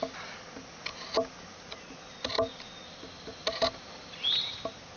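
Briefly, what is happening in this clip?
Large fixed-blade knife chopping notches into a small wooden stick laid on a log.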